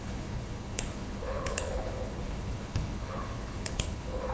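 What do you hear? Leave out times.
Computer mouse clicking: about seven sharp clicks, two of them in quick double-click pairs, over a steady background hiss and hum.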